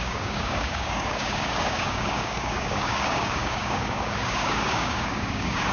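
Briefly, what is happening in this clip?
Wind buffeting the microphone over shallow seawater lapping at a beach.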